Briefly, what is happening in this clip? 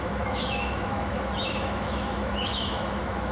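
Carolina chickadee nestlings calling from inside the nest box.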